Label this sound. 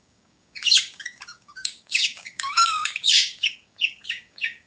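budgerigar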